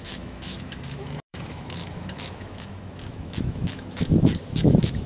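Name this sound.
ratchet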